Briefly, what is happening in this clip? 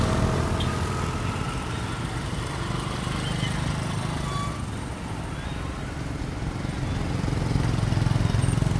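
Dense street traffic made up mostly of motor scooters and motorbikes, with cars mixed in.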